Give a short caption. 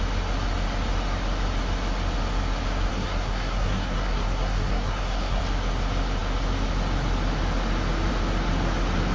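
MAN TGS 26.440 truck's six-cylinder diesel engine running steadily at idle while the truck-mounted loading crane's boom is raised hydraulically.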